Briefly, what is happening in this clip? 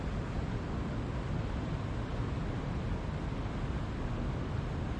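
Rushing water of a mountain stream and cascade, a steady rush.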